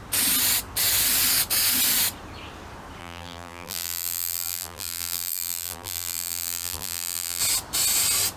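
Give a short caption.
Aerosol spray paint can hissing in repeated short bursts.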